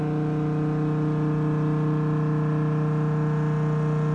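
SW BA 422 CNC horizontal machining centre cutting a metal block with a spindle-mounted tool, giving a steady, loud pitched hum with many overtones that holds without change.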